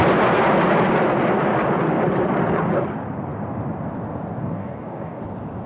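Roar of 220 mm Uragan salvo rockets launching and climbing away, a loud rushing rumble. About two and a half seconds in it drops and dulls into a lower, fading rumble.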